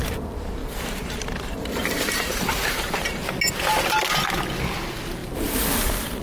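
Dumped litter being handled and gathered up by hand: light clinks and rustling, the loudest burst of clinking about four seconds in.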